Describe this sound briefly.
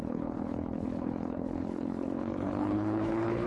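Pit bike's 140 cc single-cylinder four-stroke engine (2019 M2R RF140) under way.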